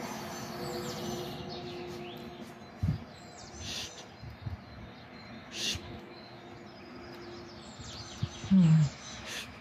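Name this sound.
bird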